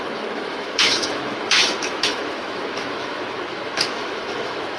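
Metal spoon clinking against a ceramic plate while scooping rice: four sharp clicks, the loudest a little under two seconds in, over a steady hiss.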